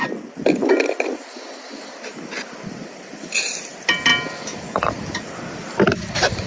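Glass teapot being handled on a wooden table as berries and loose tea are dropped into it: a few sharp knocks and clinks, the loudest a little past the middle, and one brief glassy ring.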